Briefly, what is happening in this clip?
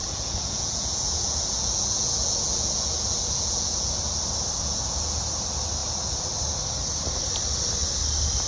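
Steady high-pitched chorus of 17-year periodical cicadas buzzing in the trees, swelling slightly, with low wind rumble on the microphone.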